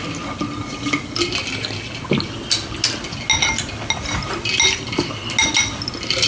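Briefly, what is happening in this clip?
Ice cubes clinking in a glass jar of water as it is tipped up and drunk from.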